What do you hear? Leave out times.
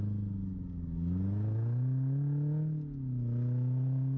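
Mercedes W203 C-Class Kompressor's supercharged four-cylinder engine, heard from inside the cabin, revving up and down over and over.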